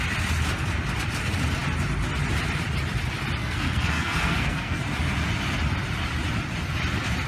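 Freight train's open-top hopper cars rolling past on the rails: a steady low rumble of wheels with a higher rushing wheel-on-rail noise over it.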